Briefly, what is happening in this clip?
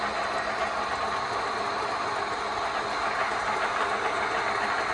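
Gear hobbing machine running, a steady mechanical whir and clatter of its gear train and hob spindle, with a faint high whine.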